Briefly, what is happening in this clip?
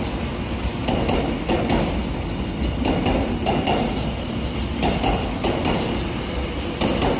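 Seoul Subway Line 1 resistor-controlled electric train passing, its wheels clacking over rail joints in quick pairs and groups, over a steady running rumble.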